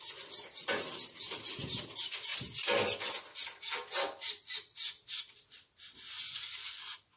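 Thin stainless steel strip being slid along into the slot of an extruded readout rail, scraping and rubbing in a run of short strokes, the loudest about two and a half seconds in. A longer steady scrape follows near the end and then stops.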